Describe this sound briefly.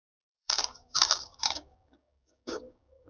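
Close-up eating sounds: a man chewing with mouth noise and crisp crunches in several short runs.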